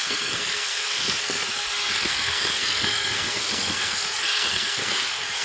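Cordless drill running steadily with a paddle mixer, churning drywall joint compound in a plastic bucket.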